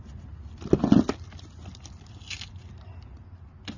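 A cardboard shipping box being opened by hand: tape and cardboard flaps tearing and crunching, loudest about a second in, with a shorter rip about two and a half seconds in.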